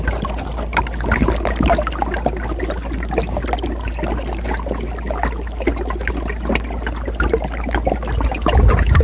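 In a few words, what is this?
water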